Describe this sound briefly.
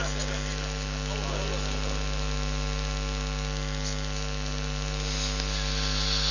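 Steady low electrical mains hum from the microphone and sound system, with a ladder of steady overtones above it.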